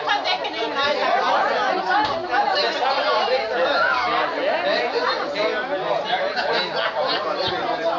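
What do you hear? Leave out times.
Many people talking at once: overlapping chatter of a crowd of voices, none clear enough to make out words.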